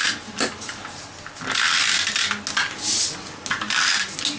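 Tape runner drawn in short strokes along the edges of a piece of cardstock, laying down adhesive: several scratchy swipes, the longest about half a second, the two loudest about two and four seconds in.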